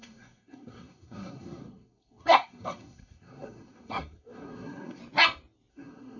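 Six-week-old Pyredoodle (Great Pyrenees cross) puppies play-fighting, growling almost throughout, with three short, sharp high barks, the loudest a little under two and a half seconds in.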